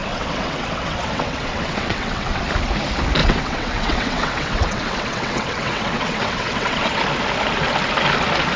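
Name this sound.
stream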